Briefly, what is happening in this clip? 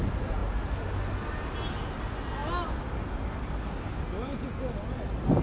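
Outdoor pedestrian ambience: passers-by talking near the camera over a steady low rumble of wind on the microphone.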